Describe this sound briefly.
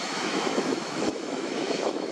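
Airbus A330-300 airliner's jet engines running steadily as it taxis along the runway: a broad rushing noise with a faint high whine above it and no spool-up to takeoff power.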